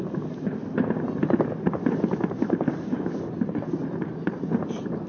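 Distant fireworks: a dense run of short pops and bangs, thickest from about one to three and a half seconds in.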